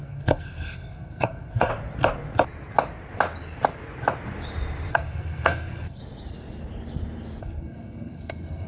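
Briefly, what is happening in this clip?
Kitchen knife cutting peeled potatoes on a wooden cutting board.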